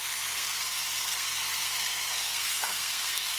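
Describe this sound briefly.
Marinated skirt steak sizzling steadily in a hot cast-iron grill pan.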